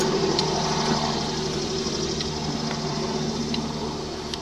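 Steady mechanical hum of a running engine or motor, with a few light clicks over it.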